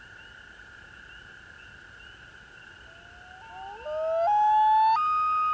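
Common loon wailing: a call that rises in steps, its last high note held loud for about two seconds and then cut off suddenly, over a steady faint high drone.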